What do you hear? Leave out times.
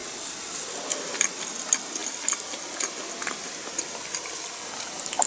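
A person chewing a bite of pizza toast close to the microphone.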